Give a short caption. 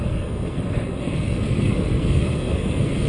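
Wind rumbling on the microphone of a camera riding on a moving bicycle, mixed with road and tyre noise.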